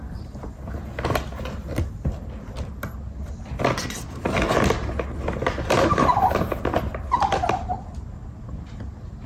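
Yorkshire terrier rummaging in an open cardboard box: scattered rustling and scuffling, with a few short dog vocal sounds in the middle of the stretch.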